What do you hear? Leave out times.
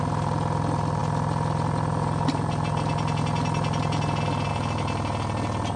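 Hoverboard hub motor spinning free on a brushless ESC at overvoltage (up to about 82 V input): a steady electric hum and whine that rises slightly in pitch as the speed climbs to about 1,270 rpm.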